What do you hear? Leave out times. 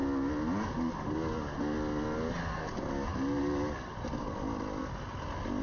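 300cc two-stroke dirt bike engine, heard close from the bike being ridden, its pitch rising and falling over and over as the throttle is opened and closed along the trail.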